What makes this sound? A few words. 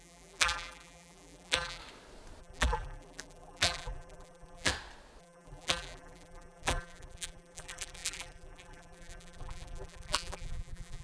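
axe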